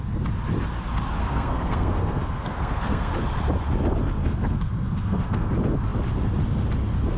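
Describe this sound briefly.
Wind buffeting the microphone of a head-mounted action camera during an outdoor run, a steady low rumble, with regular running footfalls.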